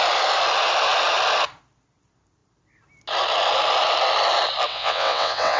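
Baofeng handheld FM radio receiving the ISS amateur-radio downlink on 145.800 MHz as a weak, fading signal: a loud steady hiss that cuts out to near silence for about a second and a half, then comes back broken by crackles, with faint fragments of a voice near the end.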